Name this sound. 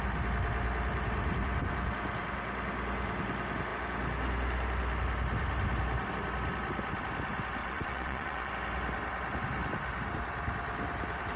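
tractor engine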